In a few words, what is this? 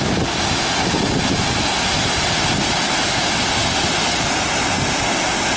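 waterfall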